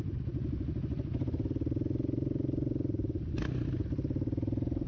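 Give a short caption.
Small off-road quad engine running under load while riding.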